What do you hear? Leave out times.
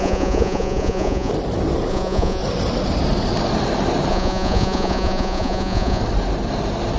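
Heavy monsoon rain pouring down and floodwater rushing along a flooded street, a loud, steady noise.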